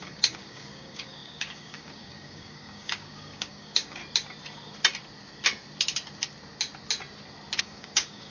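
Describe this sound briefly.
A torque wrench ratcheting in irregular runs of short, sharp clicks as the connecting rod bolts of an engine's bottom end are tightened to 33 ft-lb.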